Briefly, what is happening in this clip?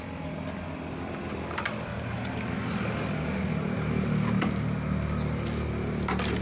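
A low motor hum growing steadily louder, with a few sharp knocks.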